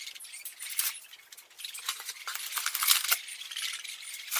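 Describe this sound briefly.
Handling noise: irregular rustling and scuffing with several sharp clicks, from the phone being carried about while guinea pigs are caught and moved back into their pen.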